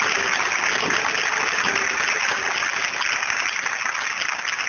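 Theatre audience applauding, a steady dense clatter of many hands clapping.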